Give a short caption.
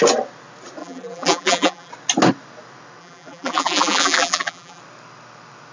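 Plastic bag around a jersey crinkling and rustling in short spells as it is handled and turned over.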